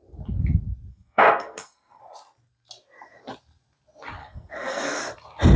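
Hands squelching through thick, wet rice-flour batter in a stainless steel bowl: irregular short squishes, with a longer wet stretch near the end and a low thump just before it ends.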